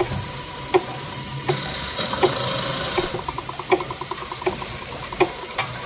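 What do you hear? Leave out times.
Electromechanical sound-art instruments (relays, small motors and fans, with a prepared electric guitar) playing regular mechanical ticking.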